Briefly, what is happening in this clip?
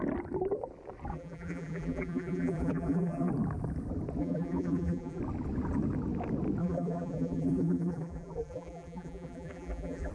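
Flowing spring-run water heard through a camera microphone held underwater: a muffled, dense low rushing and gurgling with the high end cut off. It starts suddenly as the camera plunges in.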